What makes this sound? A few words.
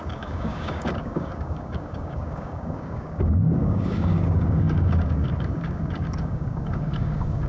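trolling motor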